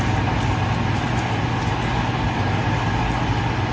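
Steady low background hum with faint even noise, with no distinct knocks or clicks.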